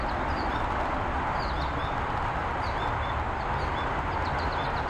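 A steady roar of vehicle noise, with small birds chirping faintly and high over it, and a quick run of chirps about four to five seconds in.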